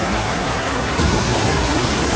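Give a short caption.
Shallow river running over a small weir.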